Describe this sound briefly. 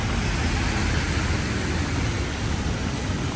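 Heavy rain falling on a city street, a steady even hiss, with the swish of traffic on the wet road beneath it.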